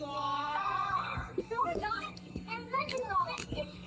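Scissors snipping through the packing tape and cardboard of a shipping box: a few sharp clicks spread over the last few seconds. A soft voice comes first.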